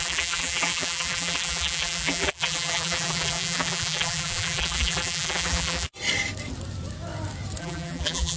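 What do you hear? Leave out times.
Whole climbing perch sizzling as they shallow-fry in hot oil in a flat black iron pan, with a metal spatula scraping and clicking on the pan as the fish are turned.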